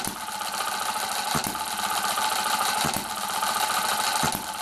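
A model hit-and-miss engine, single cylinder with a 1-inch bore and 2-inch stroke, running at about 850 RPM. It fires with a sharp pop about every one and a half seconds, four times, and coasts with a steady mechanical clatter between firings.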